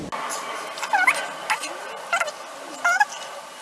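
Four short, squeaky animal calls, each one sweeping up and down in pitch, spaced roughly every two-thirds of a second, over a faint hiss.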